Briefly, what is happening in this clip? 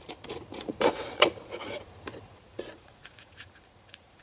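Miniature plastic toy kitchen pieces being handled.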